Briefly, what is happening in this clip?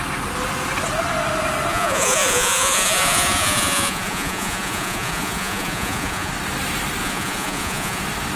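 Heavy construction-machine diesel engine running steadily.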